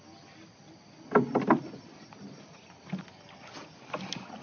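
Wooden fishing boat moving through water: a quick cluster of knocks and splashes about one and a half seconds in, then a few lighter scattered knocks.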